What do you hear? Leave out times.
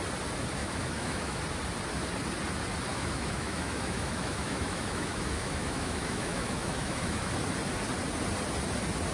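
Whitewater of a mountain river cascading between granite boulders.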